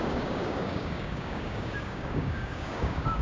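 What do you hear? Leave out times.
Ocean surf churning and breaking against the pier, with wind rumbling on the microphone.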